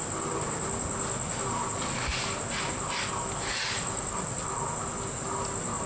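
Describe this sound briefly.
A steady high-pitched tone throughout.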